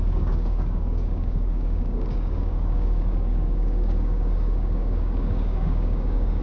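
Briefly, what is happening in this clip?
Steady low rumble and hum inside a stationary diesel multiple-unit train carriage, its engines idling at the platform with the doors open.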